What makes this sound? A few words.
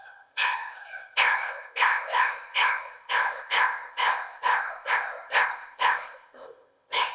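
dog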